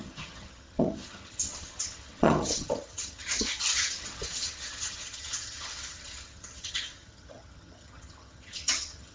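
Footsteps and knocks on a wooden floor and bench, then light rustling and small clicks from hands handling a small object, dying away near the end.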